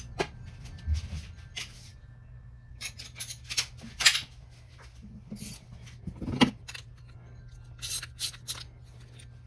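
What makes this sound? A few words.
hand tools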